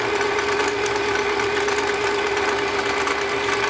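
Singer Stylist sewing machine running steadily at speed on its pedal, spinning a bobbin on the winder spindle as the bobbin fills with thread. A steady hum with one clear tone that holds level throughout.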